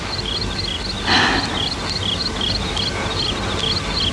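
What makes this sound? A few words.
insect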